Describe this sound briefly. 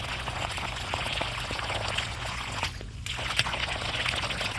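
Water gushing from the open end of a black poly hose and splashing onto dry leaf litter as the line is flushed out.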